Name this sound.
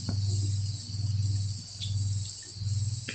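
hum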